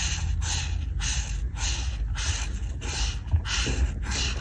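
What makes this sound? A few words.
marker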